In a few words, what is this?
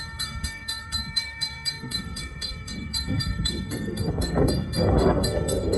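crossing bell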